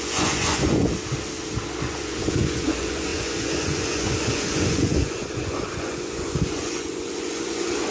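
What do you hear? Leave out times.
Car wash pre-wash: a high-pressure washer running.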